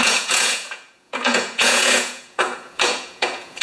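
Cordless drill-driver backing screws out of a lawnmower engine's top, run in short bursts: about eight sharp clicks, each followed by a brief whir.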